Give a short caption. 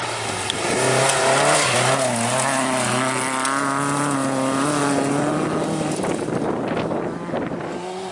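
Rally cars at full throttle on a loose gravel stage, one after another. The engines rev up and drop back repeatedly through the gear changes, over a steady hiss of tyres on gravel.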